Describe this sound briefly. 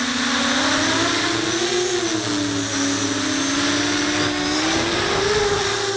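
Five-inch FPV quadcopter's brushless motors and propellers whining, the pitch rising and falling again and again with the throttle.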